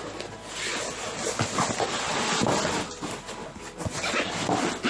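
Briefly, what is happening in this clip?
Cardboard shipping boxes being handled and shifted: irregular rustling, scraping and knocking.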